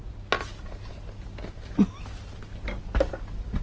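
A handful of short clicks and knocks from a scooter mirror and packaged spare parts being handled, the first about half a second in being the sharpest.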